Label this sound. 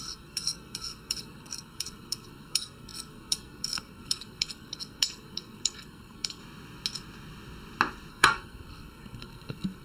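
mortar and pestle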